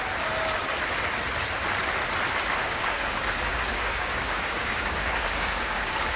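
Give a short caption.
Concert-hall audience applauding steadily.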